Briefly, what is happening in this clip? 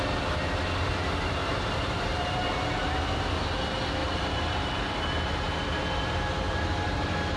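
Siemens SC-44 Charger diesel locomotive running under power: a steady low engine hum with a whine that rises slowly in pitch as the train gathers speed.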